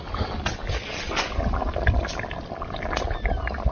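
A pot of broth boiling on a wood fire, bubbling steadily, with a few light clicks through it.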